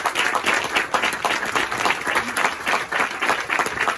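A congregation applauding, many people clapping at once in a dense, even stream of claps.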